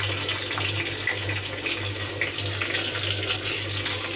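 Tadka sizzling in hot ghee in a kadhai, a steady hiss with small crackles and pops from the cumin seeds, garlic, curry leaves and hing frying, over a low steady hum.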